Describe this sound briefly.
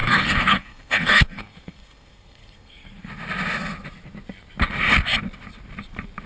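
Off-road vehicle moving over a rough forest trail: uneven rumbling and scraping.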